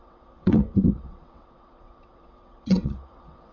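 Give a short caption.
Sharp knocks and clicks from a mechanical alarm clock's brass movement being handled and adjusted while a screw is tightened.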